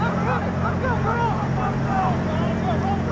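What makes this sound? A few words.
crowd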